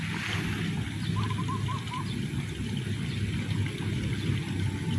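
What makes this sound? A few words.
water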